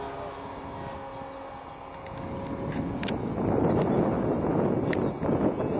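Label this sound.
RC airplane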